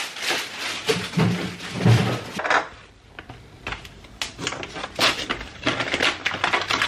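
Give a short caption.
Crinkling and rustling of food packaging as it is handled and torn open, with many sharp crackles.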